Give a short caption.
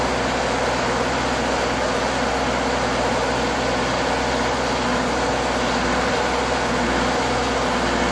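Closed-cell spray foam insulation being sprayed with a PMC AP-2 spray gun, fed by a PMC PH-2 proportioner rig: a loud, steady hiss over a machine hum.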